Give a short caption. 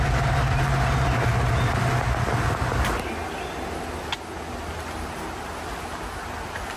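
Road traffic from a busy highway: a steady low engine drone and tyre hiss with a slowly falling whine as a vehicle passes.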